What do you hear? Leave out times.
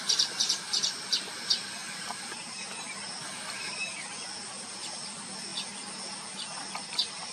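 Baya weavers chattering.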